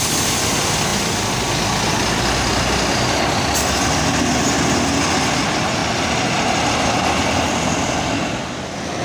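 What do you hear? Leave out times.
Mercedes-Benz OH 1526 coach pulling away, its diesel engine running steadily.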